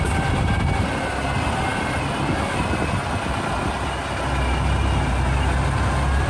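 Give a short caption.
Olympus FS270 wheel loader's diesel engine working, its pitch rising and falling as the loader lifts and dumps its bucket.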